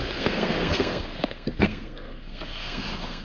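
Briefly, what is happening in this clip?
Clear plastic trash bags crinkling and rustling as they are handled and pulled open, with sharp crackles and knocks throughout.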